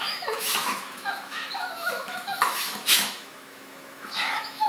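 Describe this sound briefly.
Two dogs play-fighting, giving short, falling whines and yips.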